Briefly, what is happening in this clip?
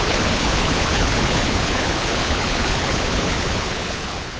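A steady hiss of static-like noise spread evenly from low to high.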